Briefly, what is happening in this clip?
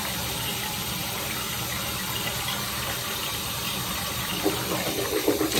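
Bathroom sink tap running steadily.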